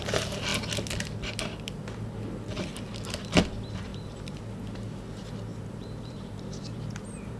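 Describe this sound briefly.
Plastic nursery cup and paper sleeve being handled.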